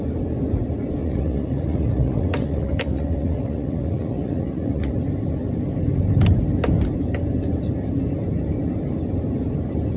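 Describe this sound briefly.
Car cabin noise while driving slowly: a steady low engine and road rumble.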